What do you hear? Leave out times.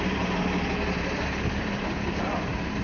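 A city transit bus running close by in street traffic.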